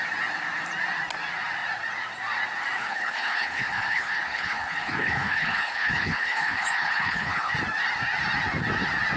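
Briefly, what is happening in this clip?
A large flock of snow geese calling in flight.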